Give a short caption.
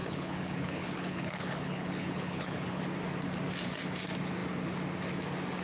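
Bubble wrap and plastic packaging crinkling and crackling as they are handled and pulled open, with a few sharper cracks.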